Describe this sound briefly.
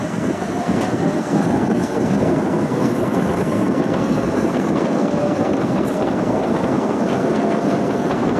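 Electric tram pulling away from a stop.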